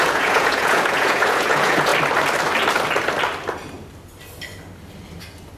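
Audience applauding, dying away a little over halfway through.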